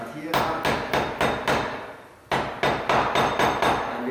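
Back of a metal ladle repeatedly striking black peppercorns on a wooden cutting board, crushing them. It makes sharp knocks about three to four a second, with a short pause about two seconds in.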